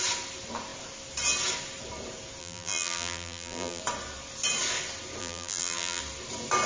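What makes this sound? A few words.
frying pan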